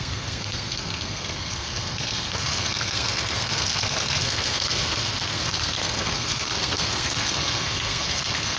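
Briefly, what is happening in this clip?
Steady rain falling, with scattered sharp ticks of single drops.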